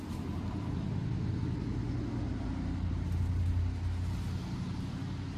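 A motor vehicle's engine rumble passing nearby, growing louder to a peak about three and a half seconds in and then easing off.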